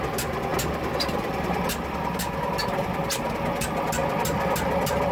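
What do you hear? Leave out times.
Petter M type 5 hp two-stroke tank-cooled stationary engine running steadily, with a regular sharp exhaust beat.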